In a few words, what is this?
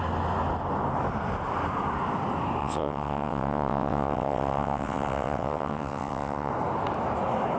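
motorcycle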